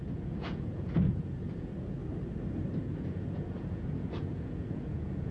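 Railway carriage rumbling along, heard from inside, with a few clicks and one heavy thump about a second in from a compartment door being worked.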